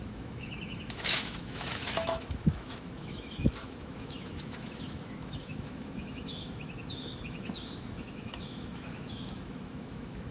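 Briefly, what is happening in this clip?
Backyard ambience.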